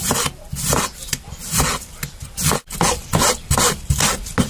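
Kitchen knife slicing a tomato on a plastic cutting board: a steady series of cuts, about three a second, each blade stroke ending in a tap on the board.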